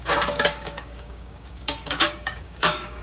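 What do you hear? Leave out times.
Steel pliers clicking and clinking against the sheet-aluminium housing of a dryer heating element while a thermostat is being pushed down into place: a handful of separate metallic clicks.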